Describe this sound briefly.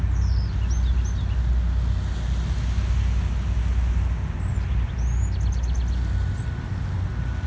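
Tugboat's diesel engine running steadily with a low rumble.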